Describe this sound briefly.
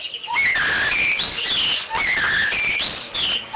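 White-rumped shama singing: loud, varied whistled phrases of notes sliding up and down.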